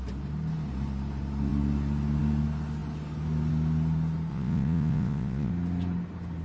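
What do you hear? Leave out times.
Car engine and road noise inside the cabin of a moving car, a steady low hum whose engine note steps up and down a few times as the speed changes.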